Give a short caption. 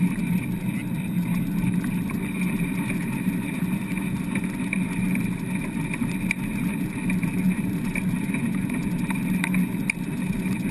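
Wheeled dog rig rolling fast over hard wet beach sand behind a four-dog team, heard from a camera mounted on the rig: a continuous, loud rumble that holds steady throughout.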